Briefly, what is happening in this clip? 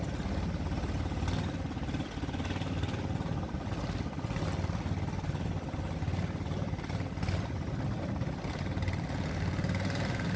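Motor of a small wooden river boat running steadily under way, a constant low drone with no change in speed.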